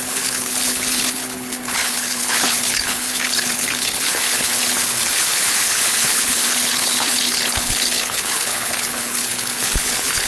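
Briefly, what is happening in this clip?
Shark Navigator XL upright vacuum running: a steady motor hum under a hissing rush of air, with a constant crackle and ticking of glitter and grit being sucked up off the carpet.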